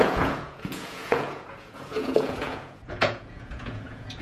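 Knocks, scrapes and clatters as a cardboard box is set down and handled on a wooden table, with sharp clicks near the end from a metal door handle being turned.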